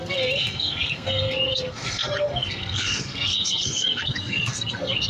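Many caged pet birds, parakeets, lovebirds and cockatiels among them, chirping together in short high calls. Over the chirping come a few short, low, steady notes about a half, one and a half and two and a half seconds in.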